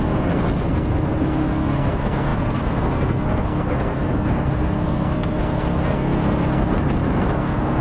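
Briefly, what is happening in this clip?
2021 Honda Rebel 500's parallel-twin engine running through a TBR Comp S exhaust, holding a steady note while cruising, with wind rushing over the microphone.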